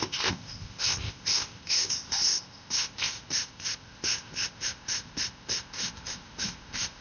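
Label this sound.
wire brush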